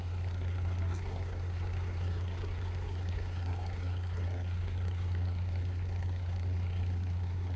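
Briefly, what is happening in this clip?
Narrowboat engine idling steadily with a deep, even hum.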